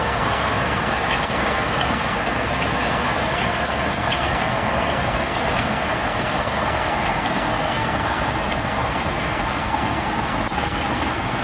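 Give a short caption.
Diesel locomotive engines running steadily at low speed during a shunting move: a Krupp M250D2 diesel-hydraulic shunter pulling cars with a GE diesel-electric locomotive coupled behind. The sound is a loud, even drone throughout.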